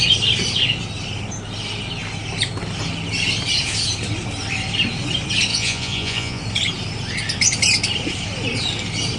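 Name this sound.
pigeons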